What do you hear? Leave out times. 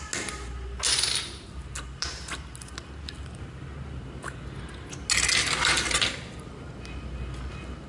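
Small plastic slime jar being opened by hand: a few sharp plastic clicks and snaps from the lid.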